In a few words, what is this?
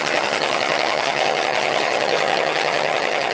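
snowblower engine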